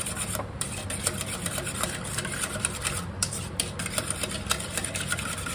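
Wire whisk beating a custard of eggs, milk and spices in a stainless steel bowl: a quick, uneven run of scraping and clinking strokes against the metal, over a steady low hum.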